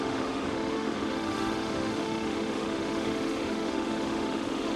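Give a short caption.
Kubota LX2610 compact tractor's three-cylinder diesel engine running steadily as it works a hillside with the loader grapple, with a few sharp clicks at intervals.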